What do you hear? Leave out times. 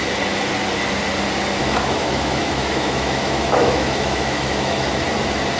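Steady hum and hiss of running kitchen equipment, with a faint high whine held throughout.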